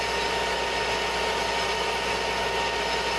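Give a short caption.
M1 Abrams tank's gas-turbine engine running steadily, a constant whine over a low rumble.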